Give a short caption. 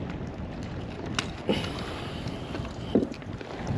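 Handling noise aboard a fishing kayak: a steady low rumble with a few sharp knocks.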